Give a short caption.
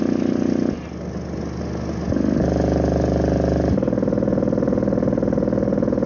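Skar SDR 10-inch subwoofer, powered by two TPA3116D2 chip amplifier boards, playing a frequency test.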